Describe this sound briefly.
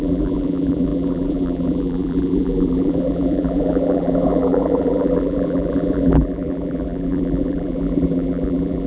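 Steady hum and rush of water from a fish tank's recirculating system, its pump running and inflow water splashing into the tank.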